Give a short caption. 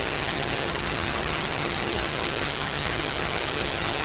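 Loud, steady, hiss-like noise in the cab of a moving Mount Washington Cog Railway steam locomotive, so loud that it overloads the microphone, with no clear beat.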